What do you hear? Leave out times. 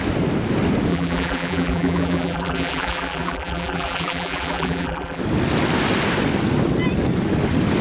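Strong wind buffeting the microphone over choppy lake water.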